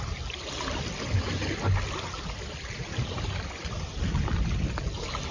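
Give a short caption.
Wind buffeting the microphone in an uneven low rumble.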